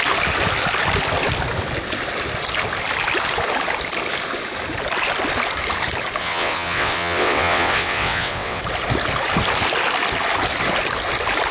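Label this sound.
lake waves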